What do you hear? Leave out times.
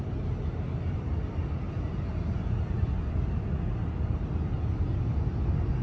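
Airliner cabin noise: a steady low rumble and rush of engines and air.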